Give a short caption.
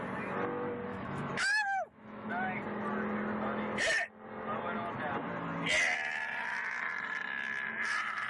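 Audi R8's V10 engine heard from inside the cabin at track speed, its pitch repeatedly climbing and dropping as it revs up and eases off through the corners.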